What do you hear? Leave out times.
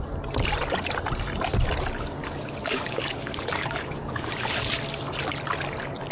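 Double-bladed paddles dipping and splashing in lake water as people paddle seated on inflatable paddleboards, with water lapping around the boards.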